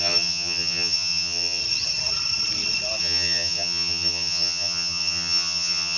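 Insects chirring steadily at two high pitches, over a low background rumble.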